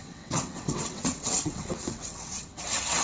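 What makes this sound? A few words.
plastic bag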